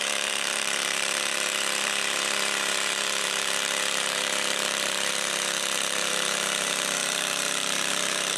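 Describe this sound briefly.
Stock garden tractor's small engine held at full throttle under heavy load while dragging a weight-transfer sled, a loud, steady, rough drone that does not change pitch.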